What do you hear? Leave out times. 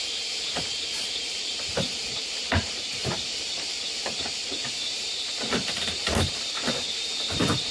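Steady high-pitched chorus of insects, pulsing finely. Scattered knocks and taps of bamboo being handled and set down on a bamboo bench and slat floor, a few of them sharper.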